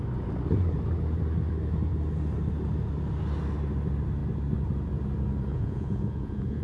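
Touring motorcycle engine running steadily at low speed, heard from on the bike, with a low hum and a haze of wind and road noise.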